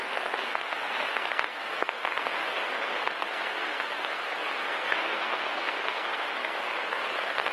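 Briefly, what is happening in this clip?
Engine, propeller and wind noise of a single-engine light airplane on landing, heard as a loud, steady, rough rush.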